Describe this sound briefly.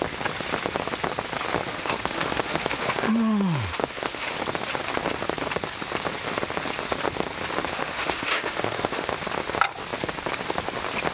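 Heavy rain falling steadily on the tent canvas overhead, a dense even drumming of drops.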